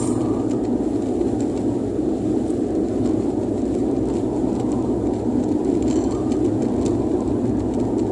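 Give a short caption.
Steady drone of a car driving at cruising speed on a paved highway, tyre and engine noise running evenly with a low rumble.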